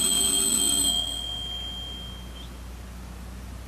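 Altar bell rung at the elevation of the consecrated host: a bright, high ringing that starts suddenly, stays uneven for about a second and then fades out over the next second and a half.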